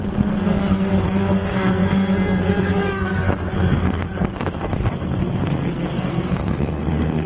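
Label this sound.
drone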